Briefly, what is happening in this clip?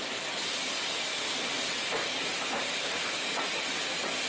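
Steam-hauled train running steadily under way behind GWR Hall class No. 6988 Swithland Hall: a continuous hiss and rumble, with wheels clicking over rail joints.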